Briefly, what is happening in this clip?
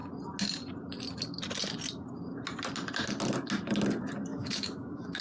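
Plastic LEGO bricks clicking and clattering as hands rummage through a loose pile and press bricks onto a baseplate: irregular sharp clicks, some louder clacks among them.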